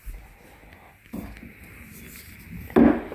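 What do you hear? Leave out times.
Wooden knocks and bumps from a Murphy bed frame and cabinet being unlatched and handled.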